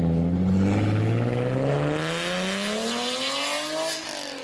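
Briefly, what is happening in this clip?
Nissan 370Z's V6 engine revving in several short blips as the car pulls out.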